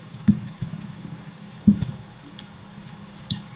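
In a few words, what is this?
kneading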